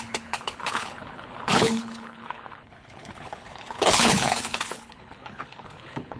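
Car tyre crushing plastic toys. First a crackle of snapping plastic track pieces and a sharp crack, then, about four seconds in, the loudest sound: a pink plastic case with a clear, glass-like cover shattering into shards under the tyre.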